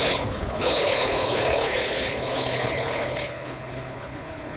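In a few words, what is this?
car engine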